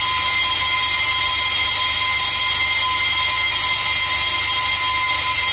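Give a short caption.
Brake lathe spinning and turning a Zimmermann brake disc to remove its runout: a steady whine with a clear high tone over a low hum, unchanging in pitch and level.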